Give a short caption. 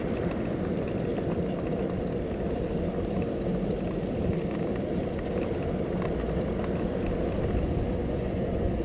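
Steady rush of wind over the microphone, mixed with tyre and road noise from a recumbent cycle rolling along at speed.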